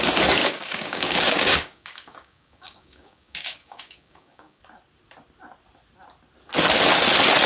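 Plastic cookie bag crinkling as a hand rummages in it for wafers: one bout of about two and a half seconds at the start and another near the end, with a few faint light clicks in between.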